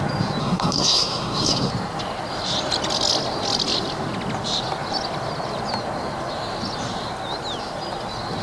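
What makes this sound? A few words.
birds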